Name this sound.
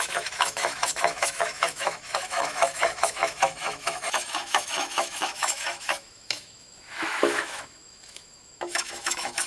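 bamboo scraping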